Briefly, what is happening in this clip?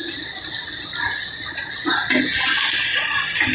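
Lachha paratha frying in ghee in a pan, a steady high sizzle, with several light clicks and scrapes of a metal slotted spatula against the pan as the paratha is lifted and moved.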